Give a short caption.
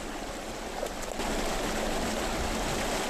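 Creek water rushing over stones and pouring down a metal gold-panning sluice box, heard in a string of short clips that change abruptly in loudness.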